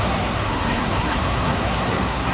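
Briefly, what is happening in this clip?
Small garden fountain bubbling and splashing steadily over a rock water feature.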